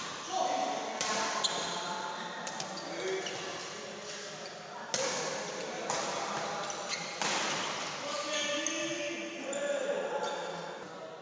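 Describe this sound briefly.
Badminton doubles play in a large echoing hall: repeated sharp cracks of rackets striking the shuttlecock, shoes squeaking on the court floor, and players and onlookers calling out.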